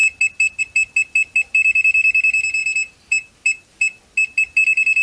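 Non-contact voltage (NCV) beeper of an ANENG PN128 clamp multimeter sounding as it senses voltage near a cable: high-pitched beeps about five a second that run together into a steady tone, break up into a few scattered beeps in the middle, then hold a steady tone again near the end. The detector is very sensitive.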